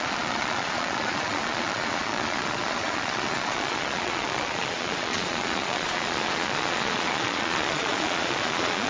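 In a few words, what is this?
stream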